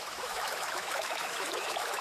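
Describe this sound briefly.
Stream water running steadily, a trickling, bubbling rush with many small fine ticks.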